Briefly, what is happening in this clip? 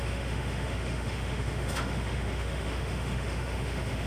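Log truck's diesel engine idling steadily.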